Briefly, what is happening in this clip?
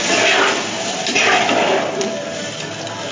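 Water poured into a hot kadai of frying green jackfruit and prawns sizzles, and the sizzle fades as the curry is stirred. A spoon taps sharply against the pan a couple of times.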